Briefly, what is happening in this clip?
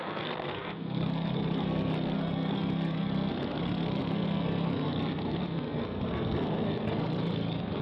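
Kawasaki KFX450R quad's single-cylinder four-stroke engine, ridden hard: it revs up and backs off again and again as the throttle is worked.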